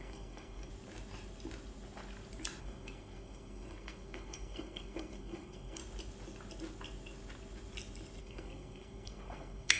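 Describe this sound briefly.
Steel spoon scraping and clinking against a glass bowl in short clusters of sharp, ringing clinks, with quieter chewing in between.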